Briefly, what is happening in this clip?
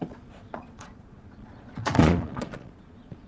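Quick footsteps on a wooden floor.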